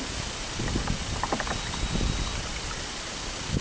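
Kayak paddle strokes in calm water: the blades dipping and pulling, with drips and water lapping at the hull, louder near the end.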